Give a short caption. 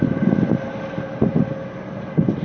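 Wind buffeting the microphone in gusts over the steady rush of water past a sailboat's hull under sail.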